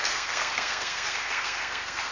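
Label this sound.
audience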